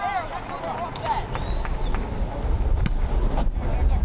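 Outdoor sports-field ambience: wind rumbling on the microphone, with scattered shouts and voices from players and spectators and a few faint knocks.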